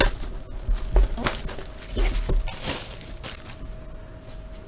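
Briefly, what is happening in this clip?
A sealed cardboard box of 2022 Topps Museum Collection baseball cards being handled and slid about on a table.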